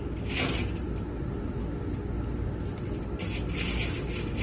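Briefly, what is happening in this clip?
Stainless steel surgical clamps (Ochsner clamps) being picked up, counted and laid on the tray: scattered metallic clicks, clinks and short scrapes over a steady low background hum.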